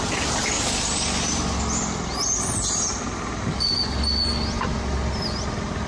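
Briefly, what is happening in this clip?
High-pitched animal chirps and whistles: a few short rising and falling calls.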